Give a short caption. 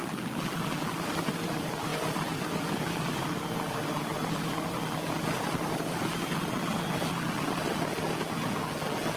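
Align M480L multicopter's electric motors and propellers humming steadily in flight, a constant whir with several held tones.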